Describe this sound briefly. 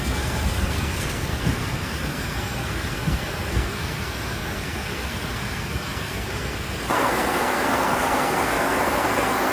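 Jet airliner noise: a steady whine with a high tone as the plane stands on the apron.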